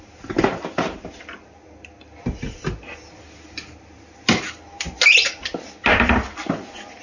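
Scattered clicks, knocks and scrapes of kitchen items, such as sauce bottles, being picked up, handled and set down on a countertop. About half a dozen short sharp sounds are spread unevenly over several seconds.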